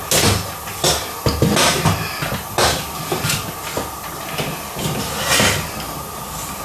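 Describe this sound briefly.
Handling noise.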